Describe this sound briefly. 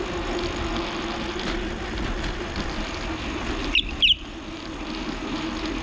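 Steady riding noise from a bicycle picked up by a handlebar-mounted GoPro Hero 9: tyre rumble on the concrete and paver path mixed with wind on the microphone, with a few faint knocks over the path's joints.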